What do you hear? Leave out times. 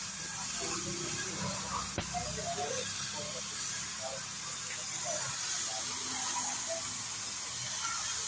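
Gravity-feed paint spray gun hissing steadily as compressed air atomises white paint onto a car body panel.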